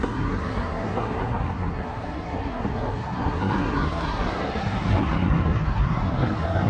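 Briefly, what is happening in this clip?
Street traffic.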